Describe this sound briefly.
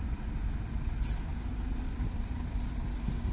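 Scania articulated lorry hauling a container trailer driving past close by, its diesel engine rumbling low and loud.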